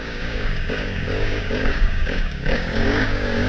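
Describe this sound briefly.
Enduro motorcycle engine being ridden hard off-road, its pitch rising and falling as the throttle opens and closes, with knocks and rattles from the bike over rough ground, heard from a camera mounted on the bike.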